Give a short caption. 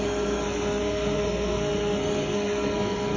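Hydraulic metal-chip briquetting press running under load as its ram compresses metal chips: a steady hum with a constant whine.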